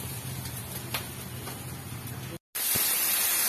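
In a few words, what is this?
griddle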